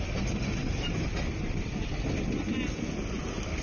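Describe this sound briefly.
Indian Railways ICF sleeper coaches rolling past close by: a steady rumble of steel wheels on the rails.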